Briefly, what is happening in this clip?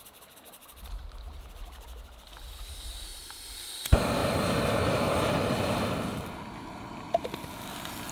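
Steak sizzling as it sears in a frying pan over a small gas camp stove.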